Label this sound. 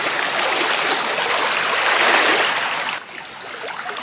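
lapping water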